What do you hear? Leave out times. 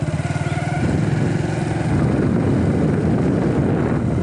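Motorcycle engine running at a steady speed while riding, its firing pulses even.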